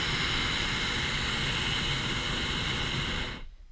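Hot air balloon's propane burner firing in a loud, steady blast that cuts off abruptly about three and a half seconds in.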